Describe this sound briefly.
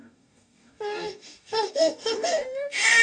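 A baby crying, frightened by soap bubbles floating around its face.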